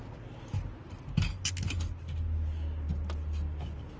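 Plastic fuel pump assembly being worked down into the fuel tank opening: a few light clicks and rattles of plastic and metal as it is fitted into place, with a low steady hum underneath through the middle.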